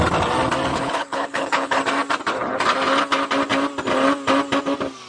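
Modified widebody sports car creeping forward at low speed, its engine running with a steady hum and many irregular sharp crackles. The sound drops away shortly before the end.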